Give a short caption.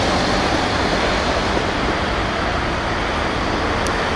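Steady outdoor background noise, a low rumble with hiss above it and no distinct events.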